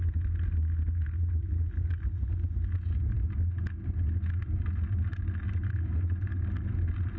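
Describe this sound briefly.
Steady wind rumble and road vibration picked up by a seat-post-mounted action camera on a moving bicycle, with a few faint knocks from bumps in the road surface.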